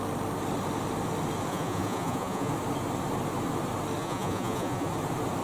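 Electric fan running: a steady, even hiss with a faint low hum.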